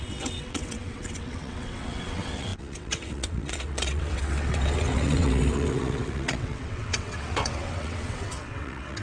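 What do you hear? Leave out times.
Road traffic passing close by: a steady low rumble, with several vehicles rising and fading one after another. Now and then there are light clinks.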